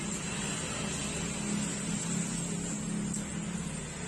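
A steady low motor hum under a wash of noise.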